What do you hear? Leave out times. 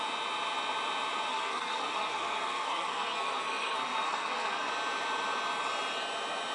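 Handheld electric heat gun blowing hot air.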